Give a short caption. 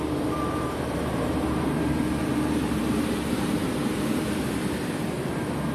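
Heavy road-construction equipment running.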